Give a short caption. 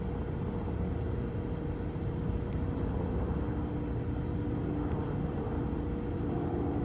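Approaching train: a steady low rumble growing slowly louder, with the train's horn sounding as a long steady tone.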